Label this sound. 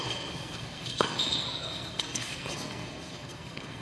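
tennis ball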